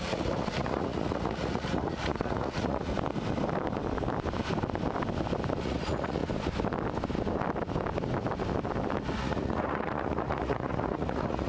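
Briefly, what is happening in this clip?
Wind buffeting the microphone over the steady engine and road noise of a vehicle riding through street traffic.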